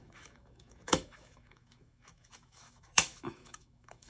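Two sharp snaps of a budget binder's metal ring mechanism, about two seconds apart, with faint handling of plastic envelopes and cash between.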